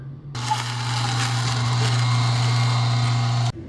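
Electric juicer motor running steadily with a low hum and a high hiss, juicing kale, celery, cucumber, apple, lemon and ginger. It starts about half a second in and cuts off sharply just before the end.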